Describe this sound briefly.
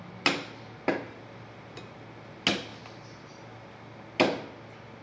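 Cleaver chopping through beef ribs on a round log chopping block: four sharp, loud chops at uneven intervals.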